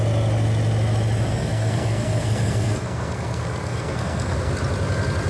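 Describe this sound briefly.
Consolidated PBY-5A Catalina's twin Pratt & Whitney R-1830 radial engines running at low power as the flying boat taxies: a loud, deep, steady drone with a fast beat.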